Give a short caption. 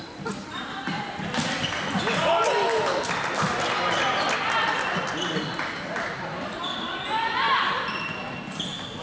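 Live floorball play in a large sports hall: sticks clacking on the plastic ball and floor, with players calling out and the hall's echo.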